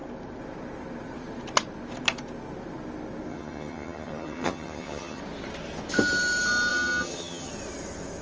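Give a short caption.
Steady road and engine noise inside the cab of a Class A diesel motorhome on the move.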